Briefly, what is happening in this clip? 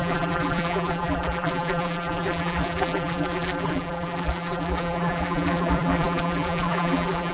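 Sea waves breaking and washing over a rocky shore.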